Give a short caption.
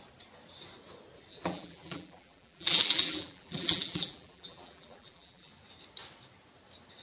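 Small plastic Minecraft toy figures clicking and knocking against each other and the tabletop as they are handled and their jointed parts and accessories are fitted on. The sound is a string of scattered clicks and rattles.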